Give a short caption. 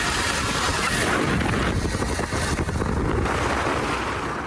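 Loud, steady wind rushing over the microphone on a moving motorbike, with road noise underneath.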